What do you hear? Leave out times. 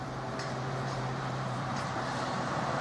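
A Class 66 diesel locomotive's two-stroke EMD V12 engine hums, growing louder as it approaches and passes.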